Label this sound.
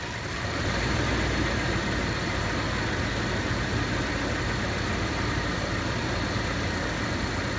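car engine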